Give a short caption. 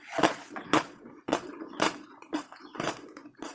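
Close-miked chewing of a crunchy mouthful.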